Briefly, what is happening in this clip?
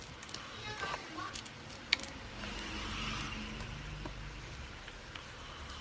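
Plastic toy bricks clicking and clattering as they are handled and pressed together, with scattered sharp clicks, and voices in the background.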